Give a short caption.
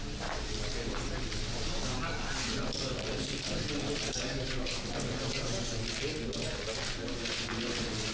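Indistinct overlapping talk from a group of men in a large hall, with no single clear speaker.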